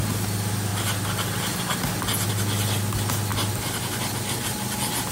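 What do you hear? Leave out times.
Medium steel nib of a TWSBI Eco fountain pen scratching faintly across notebook paper in many short strokes as a line of handwriting is written, over a low steady hum.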